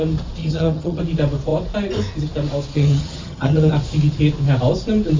Dr. Andrej Holm. In welcher Stadt wollen wir leben? 17.11.2009. - Gängeviertel Diskussionsreihe. Teil 2
Mit der Besetzung des Gängeviertels entstand über Nacht eine selbstorganisierte „Traumstadt“ - mitten in Hamburg. Diese steht der Stadt des Ausschlusses und der Verdrängung, der Stadt des Höchstbieterverfahrens und der Stadt der Tiefgaragen, der Stadt des Marketings und der Stadt der Eventkultur entgegen. Das wirft die Frage auf, wie denn die Stadt eigentlich aussieht, in der wir alle leben wollen.
Darüber möchte die Initative „Komm in die Gänge“ eine lebhafte Diskussion in der Hamburger Stadtbevölkerung anregen, denn u.a. mit der Besetzung des Gängeviertels wurde die Frage zwar endlich auf die stadtpolitische Tagesordnung gesetzt, aber entsprechend unserer Forderung nach „Recht auf Stadt“ für alle, soll die Diskussion darüber vor allem von den StadtbewohnerInnen selber getragen werden.
Hamburg, Germany